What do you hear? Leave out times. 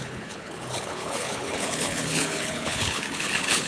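A clear plastic bag crinkling and rustling as it is opened and the puffed crackers inside are handled, with many small sharp crackles. A low steady hum runs underneath.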